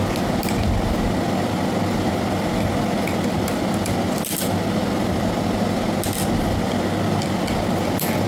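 Scattered small clicks and taps of hard clipper parts being handled during a teardown. The sharpest click comes about four and a half seconds in and another near the end, over a faint steady hum.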